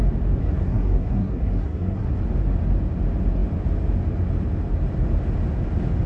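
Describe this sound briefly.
Steady low rumble of a car driving at speed, heard from inside the cabin: tyre and road noise with the engine under it.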